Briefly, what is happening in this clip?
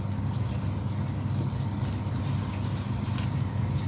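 Steady low hum of commercial kitchen machinery with a faint steady whine above it, and light rustling clicks here and there as a plastic bread bag is handled and slices are laid down.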